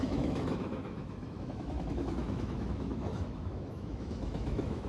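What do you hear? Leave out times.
Freight train rolling past: a steady, loud rumble of railcars on the track, with wheels clicking over rail joints.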